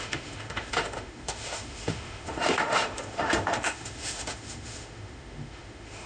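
Hands handling a car stereo head unit and its plastic wiring-harness plugs: irregular plastic clicks and knocks, the loudest cluster about two and a half to three and a half seconds in.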